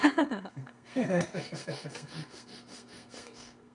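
Laughter: a short falling voiced sound, then a run of rhythmic laughing at about five pulses a second that stops near the end.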